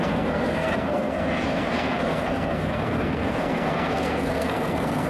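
UH-60 Black Hawk military helicopter flying past, its rotors and turbine engines making a loud, steady noise.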